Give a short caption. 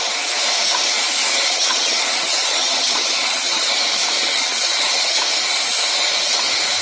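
Rebuilt Goulds boiler feed pump running on compressed air with no pressure on its water end.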